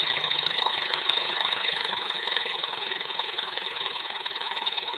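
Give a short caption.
Homemade oscillating-cylinder (wobbler) model engine running on compressed air, a rapid steady chuffing of exhaust puffs.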